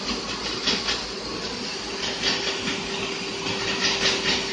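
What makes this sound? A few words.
Blu-ray drive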